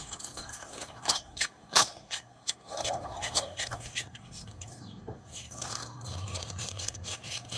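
Irregular sharp clicks and crinkles of plastic food packaging and utensils being handled at a camp stove. The clicks come quickest, several a second, near the end.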